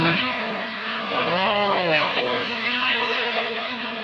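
Small quadcopter drone's propellers buzzing steadily as it is hand-launched and flies off. The pitch swells up and back down about two seconds in.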